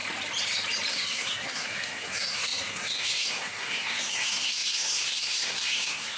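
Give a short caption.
Water trickling and splashing from a rock ledge into a koi tank, a busy run of many small, irregular splashes.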